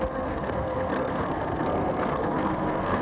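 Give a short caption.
Steady rushing noise of a bicycle being ridden on a paved path, picked up by a bike-mounted camera: wind over the microphone and tyre and frame rumble.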